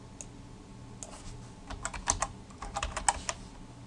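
Computer keyboard keystrokes: a run of quick clicks starts about a second in and stops shortly before the end, over a steady low hum.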